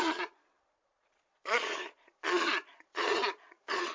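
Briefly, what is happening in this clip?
Sea lions barking.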